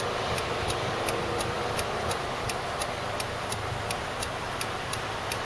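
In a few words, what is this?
turn signal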